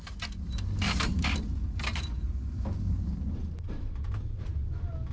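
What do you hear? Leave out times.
Night-train sleeper carriage running along the line, heard from inside the compartment.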